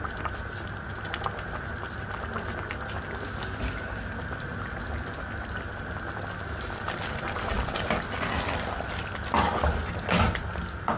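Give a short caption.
Githeri stew of beans, maize and potatoes simmering in a pot, a soft steady bubbling.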